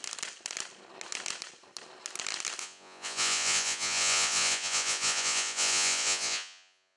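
Winda Neon Jelly Beans ground fountain firework spraying and crackling: a dense hiss full of rapid crackles and pops. It eases off about half a second in, surges again about three seconds in, then cuts out shortly before the end.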